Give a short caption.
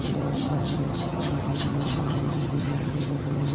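Fingertip rubbing pastel onto a plastic model-kit part.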